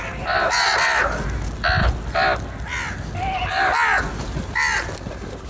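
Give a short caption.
A flock of house crows cawing, with harsh calls coming in bunches of several at a time and quieter gaps between them.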